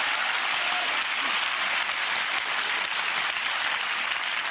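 Studio audience applauding, a steady, dense clapping throughout.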